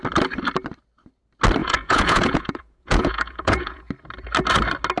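Four loud bursts of crackling, rustling noise close to the microphone, each about a second long.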